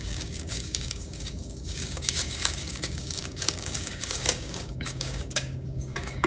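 A tea-bag wrapper being torn open and crinkled by hand: a run of light, irregular crackles and rustles.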